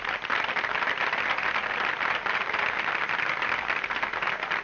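Audience applauding steadily right after a marching band's piece ends.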